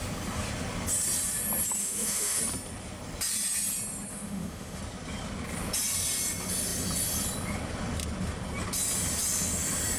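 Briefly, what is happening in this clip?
Coal train's freight cars rolling past: a steady rumble of steel wheels on rail.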